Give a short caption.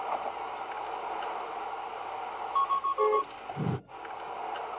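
Steady road and tyre noise of a car at freeway speed, heard from inside the cabin.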